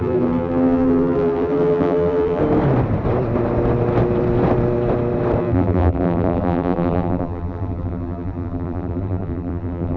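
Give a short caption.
Honda CB650F's inline-four engine heard from the saddle as the bike pulls away.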